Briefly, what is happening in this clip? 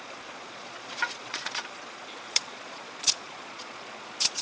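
River water running steadily, with a scattering of sharp snaps and knocks over it from dry sticks being broken for firewood and stones being handled on rock.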